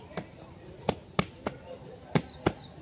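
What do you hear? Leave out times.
Bare hands slapping and breaking up a heap of moist cow dung mixed with straw.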